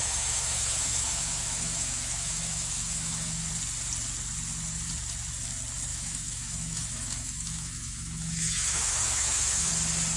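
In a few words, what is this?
frying food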